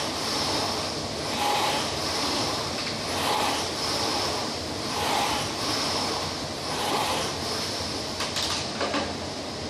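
Concept2 air-resistance rowing machine's fan flywheel whooshing with each drive stroke, a rhythmic surge about every second and three-quarters. The strokes stop about seven seconds in, a few clicks follow, and then a steady hiss remains.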